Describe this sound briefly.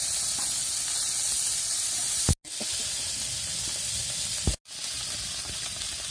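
Small puti and tangra fish sizzling as they fry in hot oil in a kadai, a steady hiss.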